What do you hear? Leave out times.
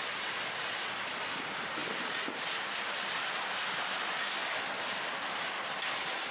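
Freight train cars rolling past on the tracks: a steady rumble and rattle of steel wheels, with a few sharp clacks as wheels cross rail joints.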